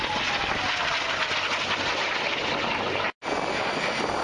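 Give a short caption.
Fighter jet engines running loud.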